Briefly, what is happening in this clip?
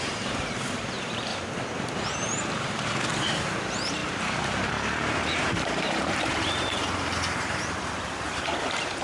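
Birds calling with short, scattered whistled notes over outdoor background noise.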